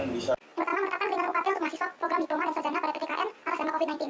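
Speech only: a voice talking quickly, after a short break in the sound about half a second in.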